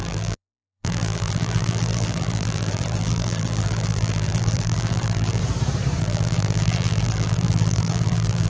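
Steady low rumbling background noise with a fine pulsing texture, cut off completely for about half a second half a second in.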